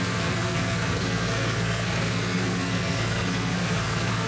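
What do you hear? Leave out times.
New Idea 705 Uni System power unit running steadily under load while its Uni Chopper forage harvester cuts and chops standing corn for silage: a constant low engine drone with an even rushing noise over it, unchanging.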